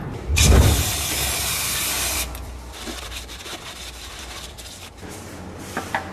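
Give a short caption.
Clicks of a socket and ratchet working the van's oil drain plug and oil filter housing.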